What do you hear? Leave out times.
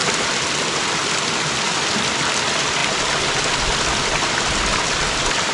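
Small waterfall running and splashing over mossy rocks: a steady, even rush of falling water.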